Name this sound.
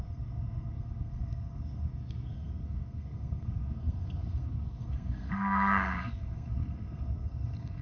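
cow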